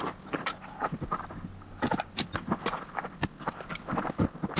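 Irregular wooden knocks and clacks of firewood being split and handled for kindling, mixed with steps on gravel. The sharpest knocks come about two seconds in and again near the end.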